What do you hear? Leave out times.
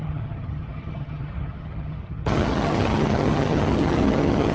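V-22 Osprey tiltrotor's rotors and engines running, a steady low rumble.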